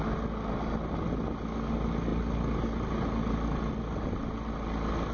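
Small boat motor running steadily, a constant engine drone with an even hum.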